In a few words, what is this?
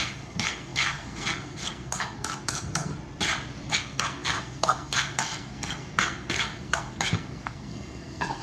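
frying pan stirring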